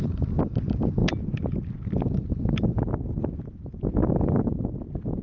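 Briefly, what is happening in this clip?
Wind buffeting the camera's microphone in uneven gusts, with scattered small clicks and knocks.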